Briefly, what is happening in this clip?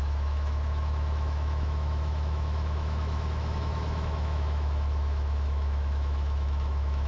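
Cessna 152's four-cylinder Lycoming engine and propeller running at low power during the rollout after landing, heard from inside the cockpit as a steady low drone.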